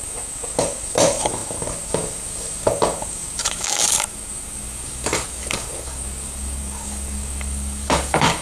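Adidas F50 adizero football boots being handled, turned over and set down on a wooden floor: scattered clicks and knocks, with a short crinkling rustle about three and a half seconds in.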